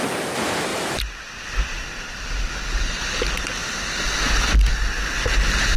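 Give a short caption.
Rushing whitewater of a river rapid in spring flood.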